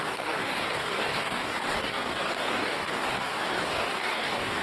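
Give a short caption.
Underwater crackle of snapping shrimp on a coral reef.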